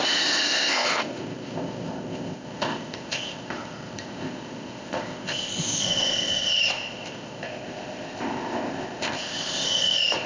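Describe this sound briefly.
A handheld power tool whining in three bursts.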